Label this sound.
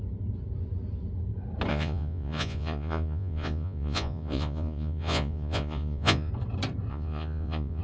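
mechanic's work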